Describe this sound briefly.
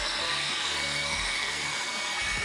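Revlon hair dryer with a diffuser attachment running steadily, blowing air onto hair.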